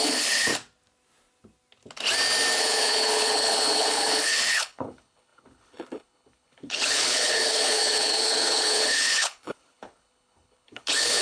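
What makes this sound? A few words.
cordless drill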